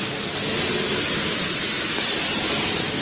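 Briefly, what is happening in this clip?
Steam locomotive at a heritage railway.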